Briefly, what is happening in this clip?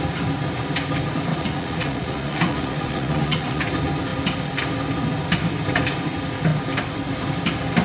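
Miele PT 5136 tumble dryer running in its drying phase: a steady hum from the turning drum and motor, with irregular light clicks and knocks.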